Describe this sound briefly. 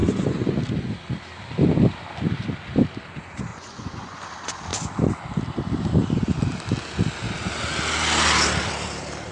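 Wind gusting on the phone microphone in irregular low rumbles.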